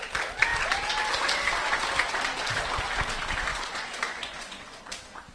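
Audience applauding a graduate called to the stage, loudest at the start and dying away over the last couple of seconds, with a brief voice call from the crowd about half a second in.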